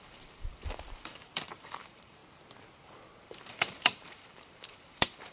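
Dry leaves, twigs and brush crackling and rustling as someone pushes on foot through dense dry scrub, with irregular sharp snaps and clicks.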